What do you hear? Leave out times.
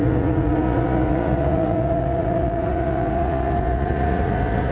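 Porsche Cayman engine heard from inside the cabin, accelerating hard, its pitch climbing slowly through one long pull in a high gear.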